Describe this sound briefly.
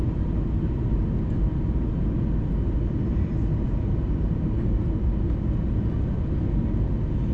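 Airbus A320neo cabin noise heard from a window seat over the wing: a steady low rumble of engines and airflow with a faint hum, unchanging throughout.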